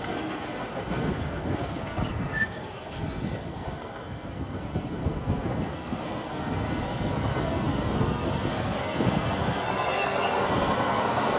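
A semi tractor's diesel engine running close by with heavy street rumble, settling into a steady idle hum in the second half as the cab is reached.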